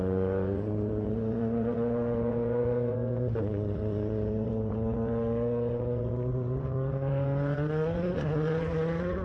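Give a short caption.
2017 Ford Fiesta WRC rally car's turbocharged four-cylinder engine pulling away hard just after passing, its pitch climbing steadily.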